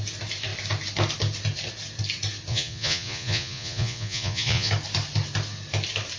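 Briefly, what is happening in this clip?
Bare hands pressing and patting a soft, sticky, oiled yeast dough flat on a granite countertop: a run of irregular soft, wet smacks and clicks as the palms and fingers press down and peel off the dough.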